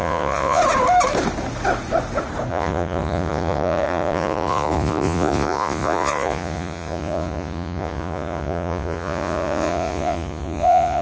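Traxxas M41 RC racing boat's electric motor whining as it speeds across the water, its pitch rising and falling with the throttle. It has a busy stretch of rapid up-and-down sweeps from about three and a half to six and a half seconds in, and a short sharp rise near the end.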